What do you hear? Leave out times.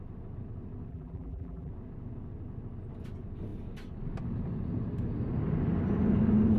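Inside a 2008 Mitsubishi Fuso Aerostar PKG-MP35UM city bus with manual transmission.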